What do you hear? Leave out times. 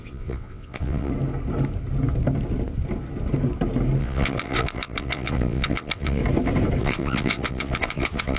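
Iceboat running across lake ice: a steady rumble with fast rattling from the runners and frame, mixed with wind buffeting the boat-mounted microphone.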